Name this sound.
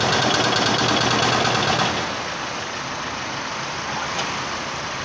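demolition machinery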